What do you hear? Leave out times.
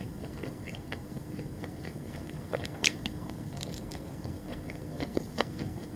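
Close-miked chewing of sauce-dipped cured pork and rice: wet mouth smacks and short sharp clicks scattered throughout, over a faint steady hum.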